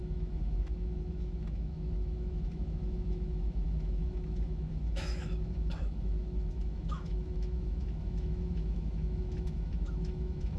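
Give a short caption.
Airbus A320 cabin noise during a slow taxi: a steady low rumble of the engines at low power and the rolling gear.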